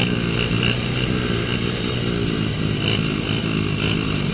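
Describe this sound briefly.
Small pit bike engines running, their notes drifting up and down.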